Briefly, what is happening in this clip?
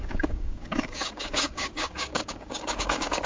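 Hand-tool work on motorcycle parts.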